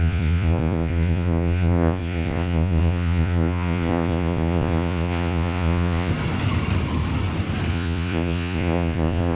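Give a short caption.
Freight train of open-top wagons rolling past at close range: a steady rumble with clatter from the steel wheels on the rails, and wind buffeting the microphone.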